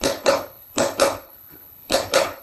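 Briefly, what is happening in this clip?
Small hammer tapping a steel background punch into wood, texturing the recessed ground of a carved strapwork panel.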